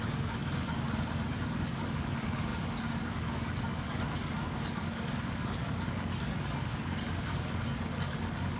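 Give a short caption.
Sawmill machinery running, a steady low mechanical hum with a few faint light clicks.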